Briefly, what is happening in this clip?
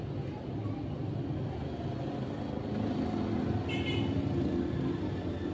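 Road traffic noise, a steady low rumble of passing vehicles.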